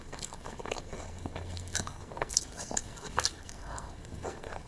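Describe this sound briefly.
Close-miked chewing and mouth sounds of a person eating chili momos, steamed dumplings coated in chili sauce: many short sharp smacks and clicks throughout.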